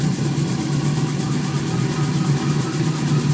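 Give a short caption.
Copper aeolipile (Hero's steam engine) spinning on its pivot above a gas burner flame: a steady hiss from the escaping steam jets and the burner, over a low hum.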